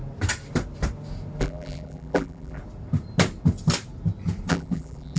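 Kittens and a rabbit crunching dry food: a run of sharp, irregular crunches that come faster about three seconds in.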